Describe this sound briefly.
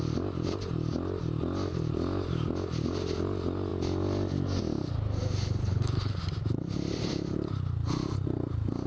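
Honda Grom's small single-cylinder four-stroke engine running as it is ridden over a sandy dirt trail.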